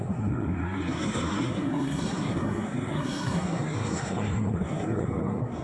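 Motorcycles running along a road, a steady engine hum under rushing road and wind noise; a single steady engine tone stands out through the first half.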